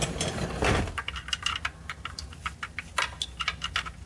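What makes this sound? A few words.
ratchet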